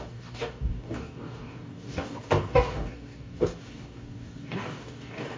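A fork clinking and tapping against a plate in a series of short, irregular clicks, with the loudest, heavier knocks a little before the middle.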